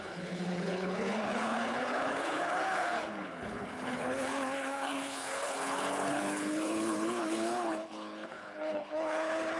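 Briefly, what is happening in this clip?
Rally cars on a special stage passing one after another, engines at full throttle, their revs climbing and dropping sharply again and again with each gear change.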